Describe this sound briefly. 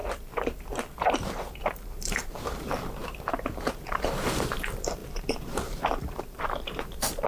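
A person biting and chewing crunchy fried snacks, with a continuous run of crisp crunches.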